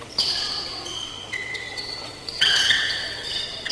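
Sneaker soles squeaking on a sports-hall floor during fast footwork: several short squeaks, each holding one high pitch, with sharp clacks among them, the loudest a little after halfway through.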